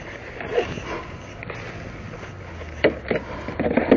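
Clicks and knocks from a push lawn mower being handled with its engine off: a click right at the start and two sharp knocks about three seconds in, as the grass catcher at the rear is gripped and fitted, with faint scuffing between them.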